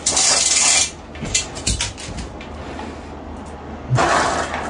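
Bead chain of a duo (zebra) roller blind being pulled through its clutch as the blind is run further down. There is a rattling run of beads for about a second near the start, a few sharp clicks, and a second rattle near the end.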